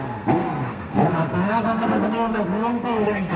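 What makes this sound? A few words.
motorcycle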